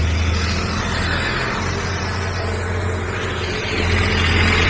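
Street traffic: a motor vehicle's engine running, a steady low rumble with tyre noise that grows slightly louder near the end.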